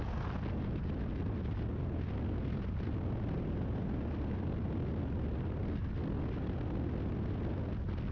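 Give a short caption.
Loud, steady wind buffeting on a camera mounted under the wing of a light high-wing aircraft in flight, mixed with the plane's engine noise.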